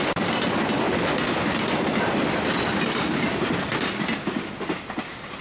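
Amtrak Auto Train's enclosed auto-carrier cars rolling past, steel wheels clicking and clacking on the track over a steady rumble, fading over the last second or two as the cars move away.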